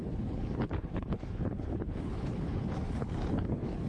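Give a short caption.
Wind buffeting the microphone on a fast road-bike descent, with the rattle and many small knocks of the tyres over broken, potholed asphalt.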